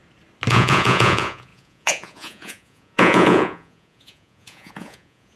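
Small glass spice jar of paprika powder being rapped and shaken to get stuck powder out: a quick run of about six sharp taps about a second in, then a few more knocks.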